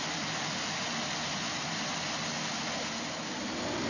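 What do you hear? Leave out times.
Pilatus PC-21 turboprops running on the ground, a steady mix of PT6A turbine whine and propeller noise as the aircraft taxi and hold with five-bladed propellers turning.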